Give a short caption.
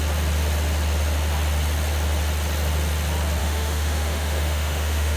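Steady low diesel drone of a standing passenger train idling at the platform, with no change in pitch or loudness.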